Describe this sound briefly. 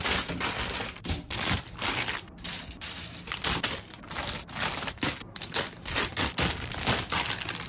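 Thin plastic bags crinkling and rustling as the bagged parts runners of a plastic model kit are unpacked, with sharp clicks and clacks of the plastic runners being handled.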